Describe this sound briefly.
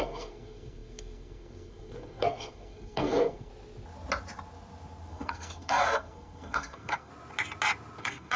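Kitchen knife halving Shine Muscat grapes on a plastic cutting board.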